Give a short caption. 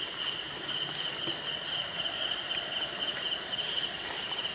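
Night insects, crickets, calling: a steady high trill throughout.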